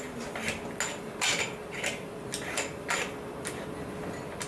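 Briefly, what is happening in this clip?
Irregular light metallic clicks and taps as small engine parts are handled and fitted by hand: the thermostat housing adapter, its bolts and fitting going onto an RB26 engine block. A faint steady hum runs underneath.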